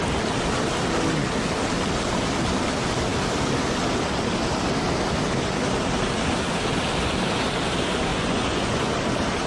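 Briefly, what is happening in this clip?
Water falling in thin streams over a concrete wall and splashing into the pool below: a steady rush of falling water.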